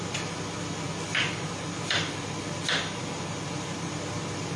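Kitchen knife cutting through sweet potato and knocking on a wooden cutting board: four sharp knocks in the first three seconds, the last three about three-quarters of a second apart.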